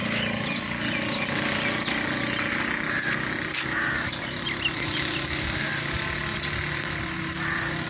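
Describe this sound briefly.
Outdoor ambience by a canal: small birds chirping again and again over a steady low rumble and a high, even insect drone.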